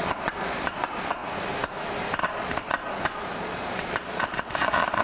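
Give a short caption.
Electrical arcing across wet, nicked Poly-X (BMS 13-42A) insulated aircraft wires in 1% saline solution: a steady hiss with dense, irregular crackling pops. The arcing is intermittent wet arc tracking that never trips the circuit breaker.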